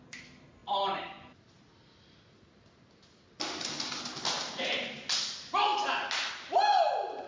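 A brief spoken word, then from about three and a half seconds in, voices mixed with a run of sharp taps and clatter, ending in a call that falls in pitch.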